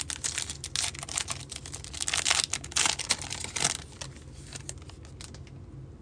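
Plastic-foil baseball card pack wrapper being torn open and crinkled by hand. Dense crackling for about four seconds, then a few faint rustles as the cards come out.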